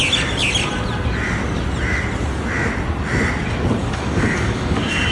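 A bird calling over and over, short harsh calls about every two-thirds of a second, with a few quick higher chirps at the start, over a steady low outdoor rumble.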